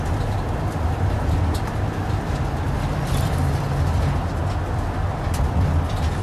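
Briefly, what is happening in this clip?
Steady low rumble of a vehicle cruising on a highway, heard from inside the cab: engine and tyre road noise.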